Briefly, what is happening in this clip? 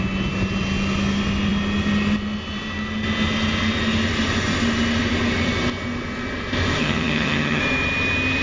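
Boeing 767-300 freighter's jet engines starting during pushback: a whine that rises steadily in pitch as the engines spool up, over a steady low rumble.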